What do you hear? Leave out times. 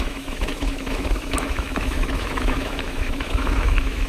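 A YT Jeffsy mountain bike being ridden fast over dirt and rock, heard through an action camera's microphone: tyres crunching and the bike's chain and frame clattering over bumps, under a steady rumble of wind on the microphone.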